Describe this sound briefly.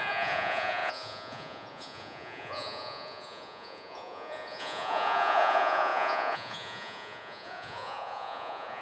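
Basketball game sound in a gymnasium: a ball bouncing on the hardwood and a crowd of voices that swells several times into loud cheering, with sudden jumps in the sound where one game clip cuts to the next.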